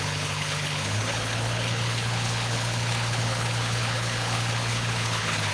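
Diesel engine of a self-loading concrete mixer running steadily as the drum discharges, its note changing about half a second in and again near the end, over a gritty hiss of wet concrete sliding down the chute onto a plastic sheet.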